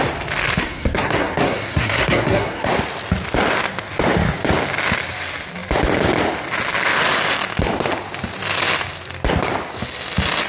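Fireworks going off: a rapid, uneven string of sharp bangs and crackles, with a hissing rush that is strongest about five and a half to seven and a half seconds in.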